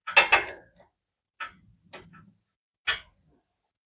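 Sharp metal clinks and taps at irregular intervals, the loudest cluster less than a second in, from a spark plug socket and extension knocking against a small riding-mower engine while a spark plug is threaded into the cylinder head by hand.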